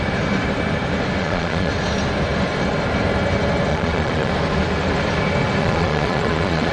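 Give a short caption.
Freight train passing: a long string of container and box wagons rolling by at speed with a steady rolling noise.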